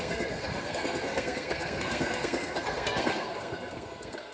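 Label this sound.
passenger train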